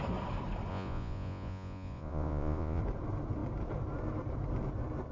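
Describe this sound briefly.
Steady engine and road noise inside a moving car, as picked up by a dashcam.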